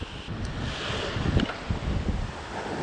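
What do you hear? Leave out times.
Sea waves breaking and washing over the rocks below, with wind gusting on the microphone.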